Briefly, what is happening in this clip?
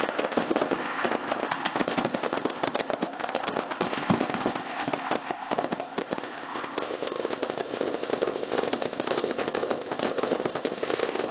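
Fireworks display.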